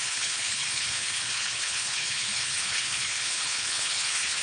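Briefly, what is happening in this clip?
Mushrooms frying in hot oil in a pan, a steady sizzling hiss.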